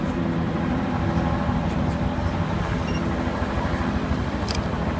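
Steady low rumble of idling and passing vehicle engines in street traffic, with a car driving through the intersection in the second half.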